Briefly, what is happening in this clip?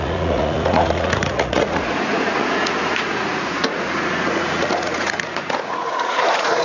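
Skateboard wheels rolling on concrete, with repeated sharp clacks from the tail popping and the board landing during street tricks.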